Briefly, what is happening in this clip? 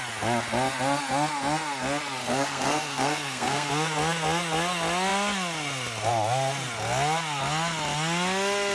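Ryobi 14-inch chainsaw cutting into a large pumpkin.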